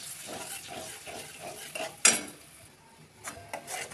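Metal spatula stirring and scraping mustard paste around a metal kadai in hot oil, with a light sizzle. It gives one sharp clank against the pan about two seconds in, then a few quieter scrapes and taps.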